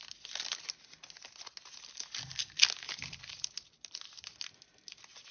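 Foil wrapper of a baseball card pack crinkling and tearing as it is pulled open by hand, in irregular crackles with the loudest a little after two seconds in. The wrapper is hard to open, with all kinds of pack struggles.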